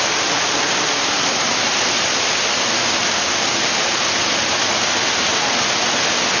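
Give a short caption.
Waterfall pouring over rock into a pool.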